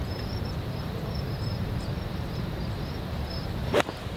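A golf iron strikes the ball from a sand bunker: one sharp strike about four seconds in. Steady insect chirring runs underneath.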